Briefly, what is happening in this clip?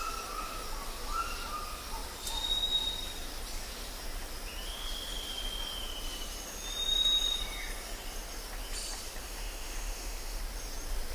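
Forest birds calling.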